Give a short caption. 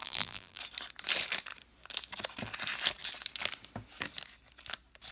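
Foil wrapper of a 2019 Topps Allen & Ginter baseball card pack being torn and crinkled open by hand, in irregular crackling bursts. The pack is hard to open.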